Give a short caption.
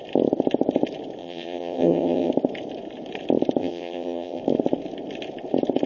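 Underwater noise picked up by a hydrophone: the repetitive noises found just below the surface, here intense.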